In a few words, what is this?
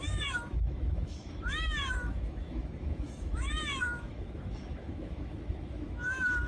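cat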